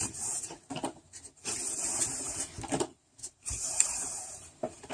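Nylon paracord being pulled through the loops of a bracelet weave, the cord hissing as it slides against itself in three long pulls, each a second or more.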